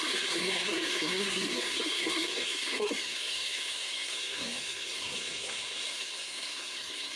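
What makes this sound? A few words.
sizzling pan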